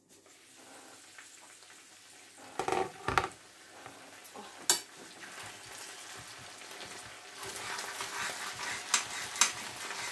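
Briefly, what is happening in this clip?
Potatoes and chanterelle mushrooms sizzling as they fry in a frying pan.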